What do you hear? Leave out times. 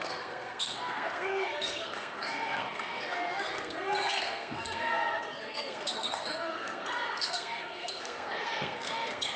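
A basketball bouncing on a hardwood gym floor during play, with many short sharp strikes, over spectators' voices echoing in a large gym.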